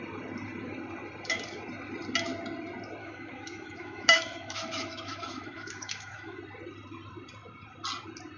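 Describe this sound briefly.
Egg-coated slices of jenang frying in shallow oil in a non-stick wok: the oil sizzles with scattered sharp pops and crackles, and the sizzle slowly dies down.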